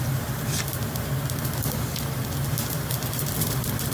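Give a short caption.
Yaki manju buns grilling: faint sizzling with scattered sharp crackles, over a steady low hum.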